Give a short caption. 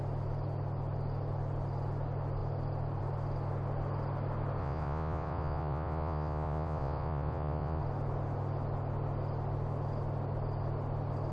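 Steady low hum and rumble with a hiss on top, unchanging throughout.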